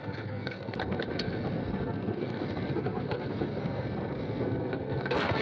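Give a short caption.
Fat bike rolling and rattling on rough ground, picked up by a bike-mounted action camera: steady tyre and frame noise with wind on the microphone, broken by sharp clicks and knocks.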